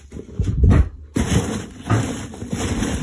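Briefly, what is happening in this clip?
Foam packing peanuts rustling and squeaking in a cardboard box as a hand rummages through them.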